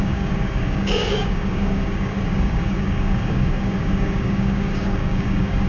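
Steady low hum with an even hiss, with one short noisy burst about half a second in.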